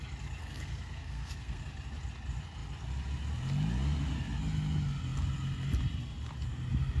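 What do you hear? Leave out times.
Air-cooled flat-four engine of a classic Volkswagen Beetle running at low speed as the car creeps forward.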